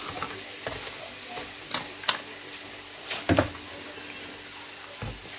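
Cracker frying in a pan of hot oil with a faint, steady sizzle, while a metal slotted spatula and chopsticks click and scrape against the pan several times.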